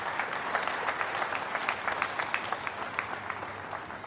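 Congregation applauding: a dense patter of many hands clapping that thins out and fades near the end.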